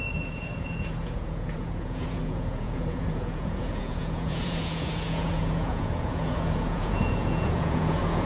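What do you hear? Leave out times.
Chiltern Railways diesel multiple unit arriving at a platform. Its engines hum steadily and grow louder as it draws alongside and slows.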